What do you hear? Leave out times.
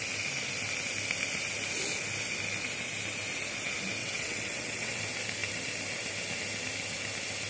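Steam from a homemade boiler hissing steadily as it flows through a hose into a homemade Tesla valve.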